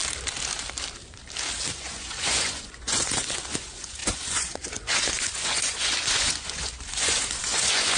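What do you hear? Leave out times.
Footsteps through dry fallen leaves and pine needles on a forest floor, an irregular run of crackling, rustling steps.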